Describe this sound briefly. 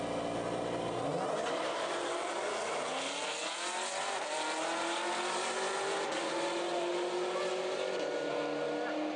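Several cars' engines revving hard at the drag strip, each held at high revs with the pitch sliding up and down.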